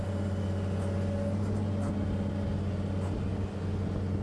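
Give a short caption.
The engine of a machine spreading stone, running steadily throughout, with scattered clicks and scrapes of stone over it.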